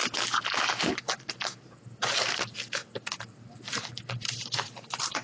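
Trading cards being handled and slid against one another: an irregular run of short, soft clicks and rustles in several clusters.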